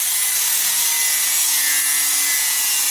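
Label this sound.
angle grinder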